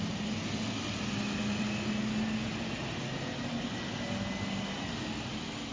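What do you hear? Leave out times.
Dennis Eagle Olympus Elite bin lorry running with a steady engine hum while its rear lift empties wheelie bins.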